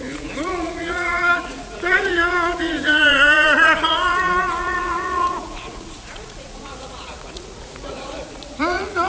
beijing, temple of heaven, mann singt
recorded in the evening nov 07, close afer dawn, in between the two main temple buildings. voices of a man singing and a distant voice repeatively shouting
international city scapes - social ambiences and topographic field recordings